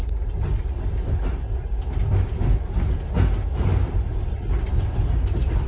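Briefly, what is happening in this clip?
Passenger train running, heard from inside a sleeper carriage: a steady low rumble with scattered knocks and rattles.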